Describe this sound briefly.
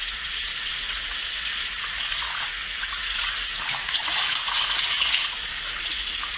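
Bathroom sink tap turned on and running, its stream splashing into the basin. The sound swells and changes as hair strands are rinsed under it to wash out toner.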